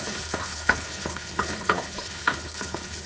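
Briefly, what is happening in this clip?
Chopped onions, chillies and turmeric sizzling in hot oil in a non-stick kadai while a wooden spatula stirs them.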